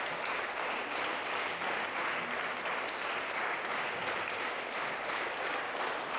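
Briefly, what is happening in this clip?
Audience applauding.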